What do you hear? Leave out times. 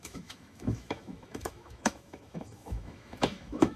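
Irregular light clicks and taps of chrome trading cards being handled and set down on a tabletop.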